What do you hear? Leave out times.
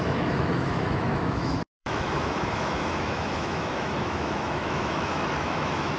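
Steady noise of airliner jet engines running on the ground.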